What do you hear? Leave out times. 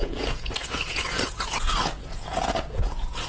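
Close-up biting and chewing of dry, frost-coated ice.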